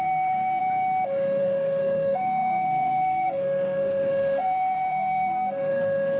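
Railway level-crossing warning alarm sounding a loud two-tone high-low signal, each tone held about a second, repeating steadily: the warning that a train is approaching and the barrier is down.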